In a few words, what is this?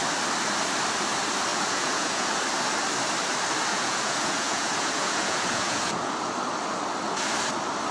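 river rapids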